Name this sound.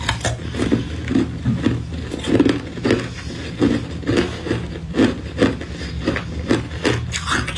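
ice chewing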